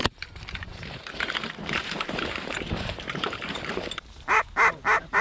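Footsteps crunching through dry wheat stubble, after a brief loud burst at the start. About three and a half seconds in, a run of about six loud duck quacks, evenly spaced at roughly three a second.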